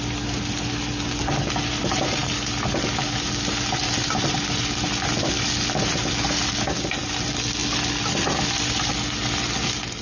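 Spice aromatics, including lemongrass, galangal and bay leaves, sizzling in hot oil in a non-stick wok, sautéed until fragrant. The steady sizzle is broken by irregular scrapes and knocks as a plastic spatula stirs them.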